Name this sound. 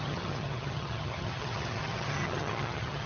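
ocean waves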